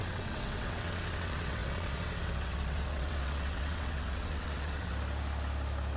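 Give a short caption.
Pickup truck engine idling steadily.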